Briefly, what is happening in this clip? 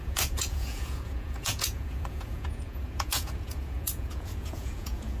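Scattered sharp plastic clicks and snaps as a Dell Inspiron 7559 laptop keyboard is pried up from its palmrest with a plastic pry tool, its retaining clips popping loose. The clicks come one or two at a time at irregular intervals over a steady low hum.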